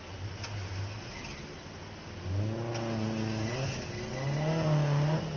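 Suzuki Jimny 4x4's engine working under load as it crawls over rocks, revs coming up about two seconds in, rising and falling, loudest shortly before the end and then easing off.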